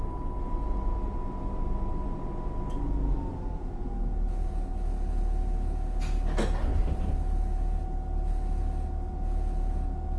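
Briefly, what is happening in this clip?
AU712 roof-mounted air conditioner on a JR 115 series EMU car starting up, heard inside the car. A heavy low hum builds.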